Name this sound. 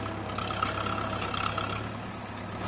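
tractor engine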